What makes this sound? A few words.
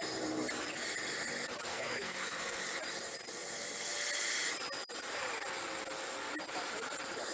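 electric motor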